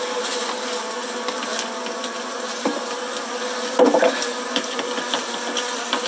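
A package of Saskatraz honeybees buzzing steadily in a low, even hum, with a sharp knock about four seconds in and a fainter one just before it.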